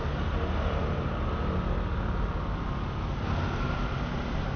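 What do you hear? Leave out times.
City road traffic, cars and buses passing close by, heard from a moving bicycle.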